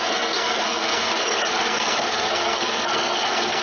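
Snapper LT11 garden tractor's engine running steadily as the tractor drives along.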